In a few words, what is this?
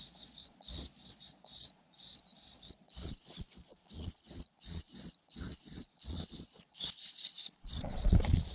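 nestling birds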